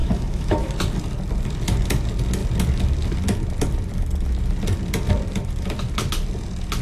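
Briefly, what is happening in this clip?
Bicycle drivetrain turned by hand in a work stand: the chain runs over the rear sprockets with irregular clicks and ticks while the rear derailleur shifting is tested after a cable-tension adjustment.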